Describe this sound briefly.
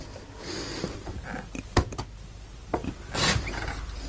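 Table knife spreading margarine over slices of soft white bread: soft scraping and rubbing strokes with scattered sharp clicks of the knife and plate, at uneven intervals.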